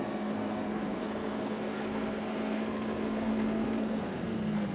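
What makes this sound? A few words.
motorboat engine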